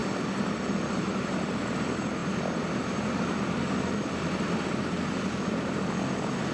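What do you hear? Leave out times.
Aérospatiale AS350 B3 Ecureuil helicopter running on the ground, its single turboshaft engine and main rotor turning steadily.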